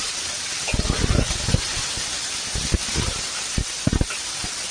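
A little water hissing and sizzling as it boils up in a hot wok, steady throughout, with many short low pops scattered through it.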